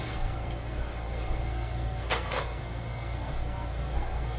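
Steady low hum of a small room, with a few faint knocks and a brief rustle about two and a half seconds in as objects are handled.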